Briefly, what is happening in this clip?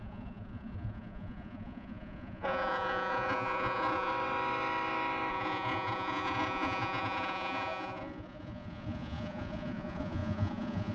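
BNSF diesel locomotive's multi-chime air horn sounding the grade-crossing signal: the tail of a long blast.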